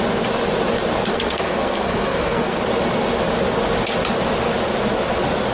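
Steady whirring hum like an electric fan, with a few faint light clicks about half a second in and again about three and a half seconds in.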